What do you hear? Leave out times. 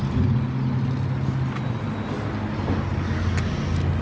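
Steady low rumble of a motor vehicle running, with a wash of outdoor traffic noise.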